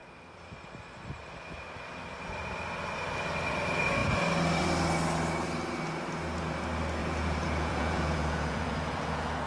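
Vintage MCI highway coach driving past close by, its diesel engine and tyres growing louder to a peak about four and a half seconds in. A steady low engine hum follows as further coaches and a car come past.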